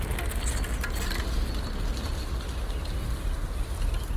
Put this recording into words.
vorbeifahrt eines fahrrads über stillgelegtes bahngleis am frühen abend, soundmap nrw: topographic field recordings & social ambiences